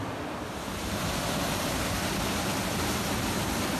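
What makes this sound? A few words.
river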